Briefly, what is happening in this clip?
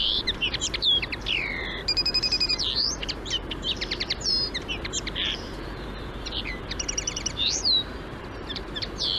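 Wild songbirds chirping, trilling and whistling in the trees around the nest, many overlapping high calls.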